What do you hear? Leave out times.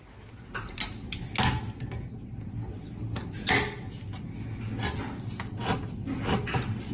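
Spoon knocking and scraping in a pan while stirring a thick condensed-milk sweet mixture: irregular sharp clicks and knocks, a few much louder, over a low steady hum.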